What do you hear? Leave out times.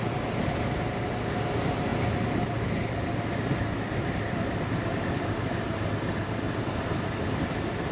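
Honda CB500X's parallel-twin engine running steadily under way, with constant wind and road noise.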